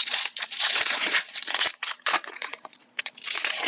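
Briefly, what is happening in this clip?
A hockey card pack's foil wrapper being torn open and crinkled.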